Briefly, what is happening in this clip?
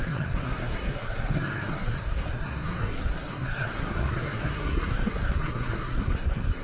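Dirt bike engine running as the motorcycle is ridden over rough grass, with wind buffeting the microphone.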